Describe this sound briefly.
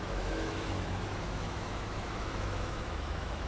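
City street traffic: road vehicles passing by over a steady low rumble.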